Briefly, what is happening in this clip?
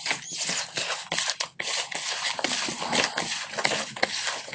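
Hands kneading spice-marinated fish pieces with cooking oil in a plastic basin.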